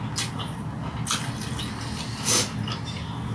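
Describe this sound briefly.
Eating up close: a person chewing rice and fried chicken eaten by hand, with a few short sharp mouth smacks and clicks.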